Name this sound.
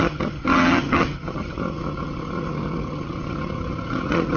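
ATV engine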